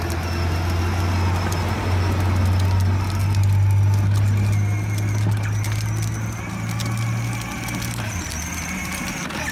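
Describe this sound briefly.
Small battery-powered ride-on toy motorcycle with training wheels driving on a concrete driveway: an electric motor whine that rises and falls as it speeds up and slows, with the wheels rolling.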